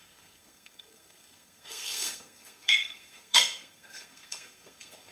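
Tableware clinking during a meal: a short scrape about one and a half seconds in, then two sharp metallic clinks about half a second apart, each ringing briefly.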